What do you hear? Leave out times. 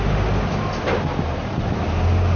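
Traffic on a narrow street.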